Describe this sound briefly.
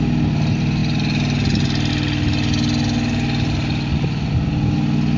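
Osanori OS13 mini excavator's engine running at a steady speed while the machine tracks and turns on asphalt.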